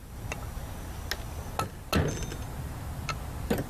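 Rubber mallet striking a spark plug socket set on a valve spring retainer of a Honda F22B1 cylinder head: about six sharp knocks at uneven intervals, the two loudest close together near the middle. The blows drive the retainer down to knock the valve keepers loose and free the spring without a spring compressor.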